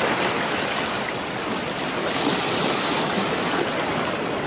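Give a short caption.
Sea surf breaking and washing around a rock.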